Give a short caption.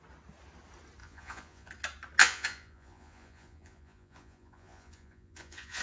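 Sharp plastic clacks from an orange toy pistol being handled.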